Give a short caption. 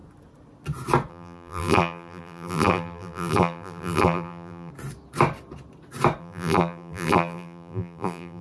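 Kitchen knife slicing a halved bitter melon (goya) into thin slices on a wooden cutting board.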